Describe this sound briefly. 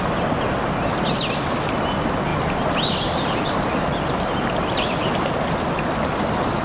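A stream rushing steadily.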